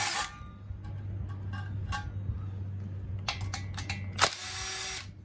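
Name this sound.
power tool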